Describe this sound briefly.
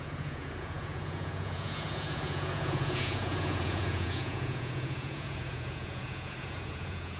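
V/Line passenger train passing.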